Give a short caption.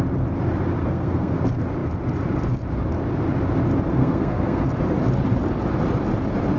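Steady road noise of a car driving at speed on a dual carriageway: even tyre and engine rumble.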